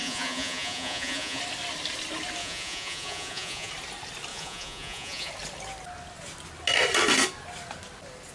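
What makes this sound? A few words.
pouring water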